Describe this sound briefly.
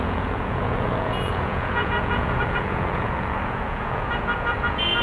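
Steady road traffic rumbling up from a multi-lane boulevard below.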